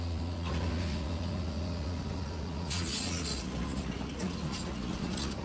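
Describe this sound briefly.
Huina radio-controlled model excavator running, a steady low hum with a few short hissing bursts as it works.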